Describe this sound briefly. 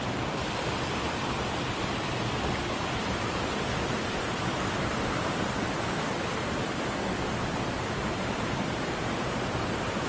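Mountain river rushing over boulders and down small cascades, a steady hiss of running water.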